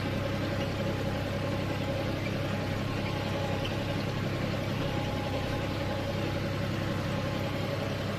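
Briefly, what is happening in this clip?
John Deere 5305 tractor's three-cylinder diesel engine running steadily under load as it pulls a land leveller, heard from the driver's seat.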